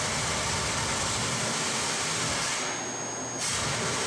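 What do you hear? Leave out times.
A 2-6-0 steam locomotive blowing off a jet of steam, heard as a loud, continuous hiss. The hiss briefly eases a few times.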